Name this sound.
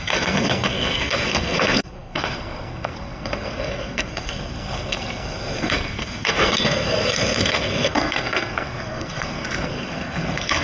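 skateboard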